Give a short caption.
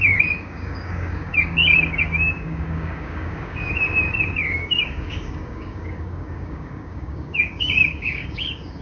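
Small bird chirping.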